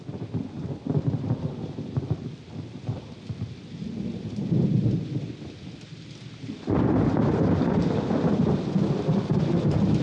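Thunderstorm: rain with rolling rumbles of thunder, and a louder roll of thunder that starts abruptly about seven seconds in and carries on.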